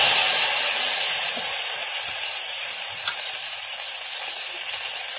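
Wet ground spice paste sizzling hard as it hits hot oil in a kadai. The hiss is loudest at first and slowly dies down.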